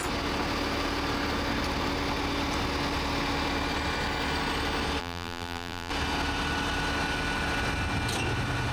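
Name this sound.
truck engine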